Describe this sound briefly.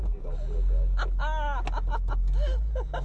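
A 4x4's engine running steadily at low revs as it crawls through deep snow, with snow-laden branches scraping and slapping along the hood and body in bursts.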